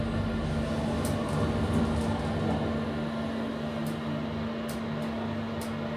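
Elevator cab travelling up its shaft: a steady machine hum with a constant low tone, a few faint clicks, and a sharper click near the end.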